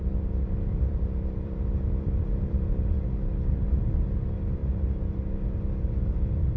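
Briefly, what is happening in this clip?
2012 Triumph Bonneville SE's 865 cc parallel-twin engine running through British Customs Predator aftermarket mufflers, miked right at the exhaust, at a steady cruise. The exhaust note holds an even pitch throughout, with no revving or gear changes.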